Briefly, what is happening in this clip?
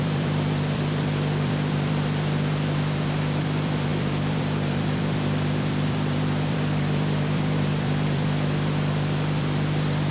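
Steady hiss with a low, several-toned electrical hum and no other sound: the background noise of an old film-to-video transfer.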